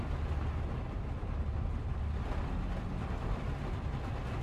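Steady rain falling on window glass, with a constant low rumble of freeway traffic underneath.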